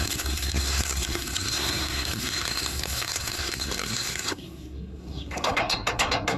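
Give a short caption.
Stick (electrode) arc welding on steel tubing.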